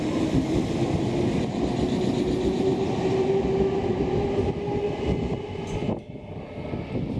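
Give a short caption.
Nankai 6000-series electric train accelerating away from the platform: a motor whine climbing slowly in pitch over wheel rumble.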